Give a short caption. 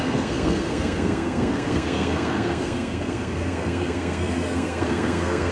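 Double-stack intermodal well cars rolling past steadily, a continuous rumble of steel wheels on rail with clickety-clack from the rail joints.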